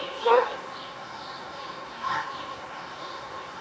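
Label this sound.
dog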